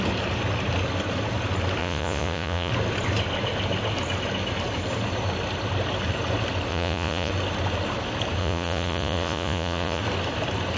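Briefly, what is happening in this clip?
Steady rushing of running water, even and unbroken, with faint brief high chirps now and then.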